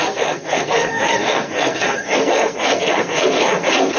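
Hand saw cutting through a fallen tree branch with quick, even back-and-forth strokes.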